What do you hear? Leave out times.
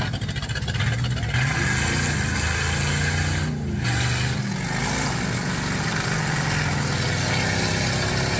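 Several gutted V8 demolition derby cars' engines running hard and revving together: a continuous loud engine din.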